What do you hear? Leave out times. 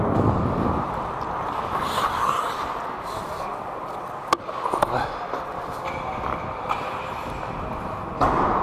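Indoor ice rink sound during a stoppage in play: indistinct players' voices over a steady hall hum, with skate blades on the ice and scattered sharp knocks of sticks and pucks.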